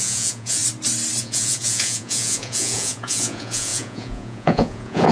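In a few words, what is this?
aerosol can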